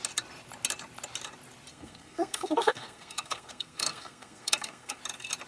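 Socket ratchet clicking in short, irregular runs as the brake caliper guide-pin bolts are turned in gently, with light metal clicks and a brief squeak about two and a half seconds in.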